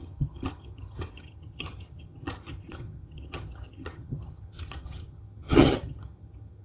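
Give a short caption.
Close-miked eating: several loud slurps of jjajang ramen noodles.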